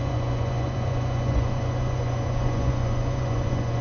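Steady low hum: room tone, with no distinct sound standing out.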